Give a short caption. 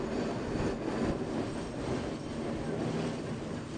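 A 1923–24 Perley A. Thomas 900-series streetcar running steadily along its rails, heard from inside the car, with the continuous noise of its wheels and running gear.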